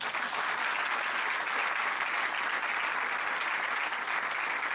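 Audience applauding, breaking out suddenly after a speech line and holding steady.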